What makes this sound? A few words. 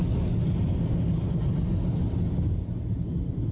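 car interior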